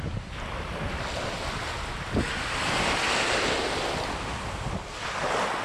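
Small surf waves washing up onto a sandy beach in two swelling rushes, with wind buffeting the microphone. A brief thump about two seconds in.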